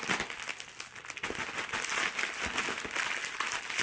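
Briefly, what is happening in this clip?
A plastic poly mailer bag crinkling and rustling as it is cut open with scissors and pulled apart by hand.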